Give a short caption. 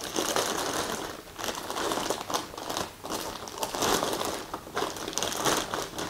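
Clear plastic bag crinkling as it is handled and pulled off a robot vacuum, in faint rustles that come and go.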